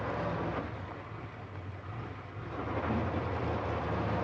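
Engine of a vintage open racing car running as it drives along, easing off briefly about two seconds in, then picking back up to a steady run.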